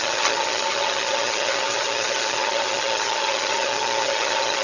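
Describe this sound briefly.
Car engine idling steadily during a cooling-system flush, with a constant hum.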